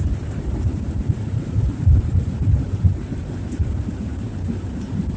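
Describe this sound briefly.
Boeing 737 landing roll heard from inside the cabin.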